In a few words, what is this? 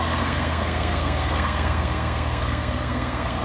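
truck engine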